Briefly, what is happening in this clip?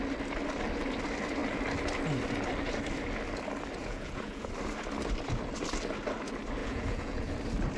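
Mountain bike being ridden along a dirt trail: a constant low rumble of wind and tyres on the ground, with scattered rattles and clicks.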